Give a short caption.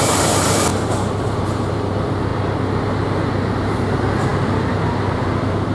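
Heavy diesel trucks running with a steady low hum.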